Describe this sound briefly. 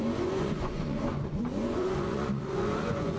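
Turbocharged Toyota 1UZ-FE V8 in a drifting Nissan 200SX S14, its pitch rising and falling again and again as the throttle is worked, with tyres squealing, heard from inside the cabin.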